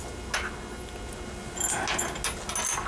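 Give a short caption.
Small teleprompter tablet-holder brackets clicking lightly against each other and the countertop as they are picked up, counted and set down: a soft rustle, a lone click.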